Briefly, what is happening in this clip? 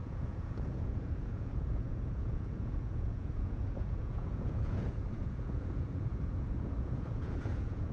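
Vehicle driving along a gravel road, heard from an exterior-mounted camera: steady wind buffeting on the microphone over a low tyre rumble, with three sharp ticks late on.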